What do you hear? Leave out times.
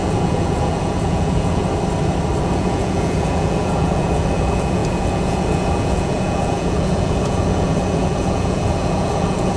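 Steady road and engine noise of a moving car, heard from inside the cabin: an even, unbroken rumble.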